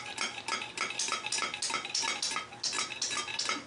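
A quick run of light metallic clicks and clinks, about five a second, from handling the oil can and the rocker shaft assembly of a Land Rover 2.25 petrol engine while the shaft is filled with oil to check that it flows out of every rocker.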